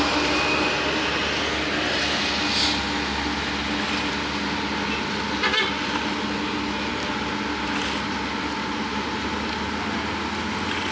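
Heavy diesel vehicles running: a dump truck driving past, then an excavator and a water tanker truck working on the road, under a steady engine hum. A short burst of clicks about five and a half seconds in.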